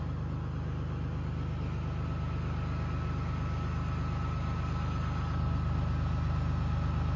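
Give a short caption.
Farm tractor engine running steadily, a low drone with a faint steady whine.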